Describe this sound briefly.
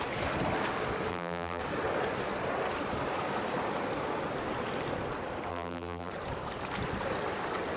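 Small waves washing and splashing against rocky shoreline boulders, with wind buffeting the microphone.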